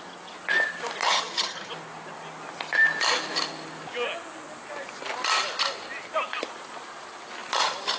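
Softball bat striking pitched balls in batting practice: four sharp cracks about two seconds apart, each with a fainter click just before it.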